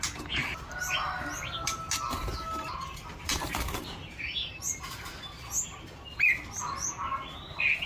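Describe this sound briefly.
White-rumped shama moving about its cage: wing flutters and scattered sharp knocks on the perch and bars. Short high chirps and a few brief whistled notes sound among them.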